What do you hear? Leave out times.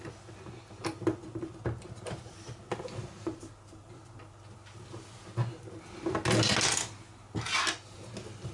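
Plastic and metal clicks and knocks as a cordless drill's motor and gearbox unit is handled and twisted out of its opened plastic housing.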